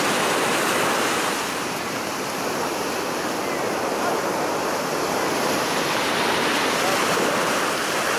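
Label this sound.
ocean waves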